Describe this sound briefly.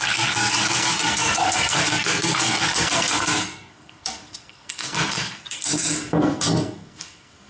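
Wire whisk beating raw eggs in a stainless steel bowl.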